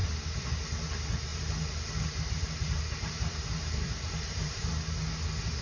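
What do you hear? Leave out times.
2007 Ford Crown Victoria P71's 4.6-litre V8 idling rough after an engine rinse, heard from the exhaust as an uneven low chugging with a steady hiss over it.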